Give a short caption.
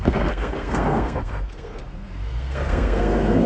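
2WD Ford Ranger pickup driving over a rough dirt trail.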